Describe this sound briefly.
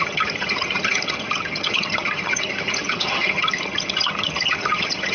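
Water trickling and dripping in a small patio bowl pond, a steady patter of tiny splashes over a faint low hum.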